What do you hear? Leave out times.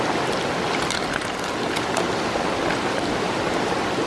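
Steady rushing of a rocky stream.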